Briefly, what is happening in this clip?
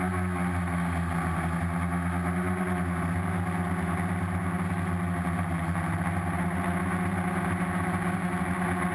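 Homemade quadcopter's four Turnigy 2217 1050 kV brushless outrunner motors spinning 10x4.5 slow-fly propellers, heard from the GoPro mounted on the craft: a loud, steady buzzing hum whose pitch wavers slightly as the motor speeds are adjusted in flight.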